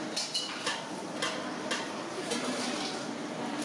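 Kitchen clatter of metal utensils and pots: a string of sharp clinks and knocks, about two a second, over a steady background hiss.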